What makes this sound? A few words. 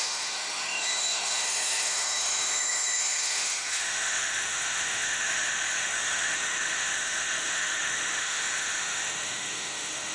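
circular saw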